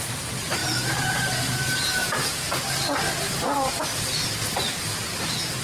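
Domestic hen clucking a few times, with one longer held call and a short wavering cluck, among faint high chirps and a few sharp clicks.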